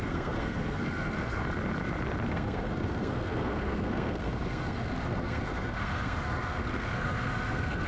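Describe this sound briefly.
1982 Yamaha XS400 Maxim's air-cooled parallel-twin engine running steadily under way, mixed with heavy wind rush on the microphone.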